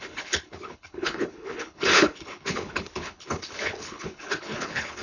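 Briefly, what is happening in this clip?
Cardboard product box being opened by hand: flaps pulled back and the inner cardboard insert worked out, a run of irregular rubs, scrapes and sharp taps.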